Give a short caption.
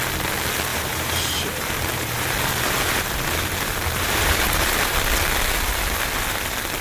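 Heavy rain falling steadily from an approaching hurricane.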